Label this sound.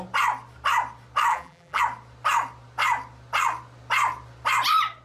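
dog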